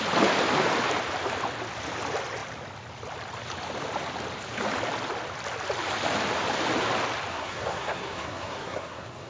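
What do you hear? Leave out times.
Ocean surf on a beach: waves washing in and drawing back.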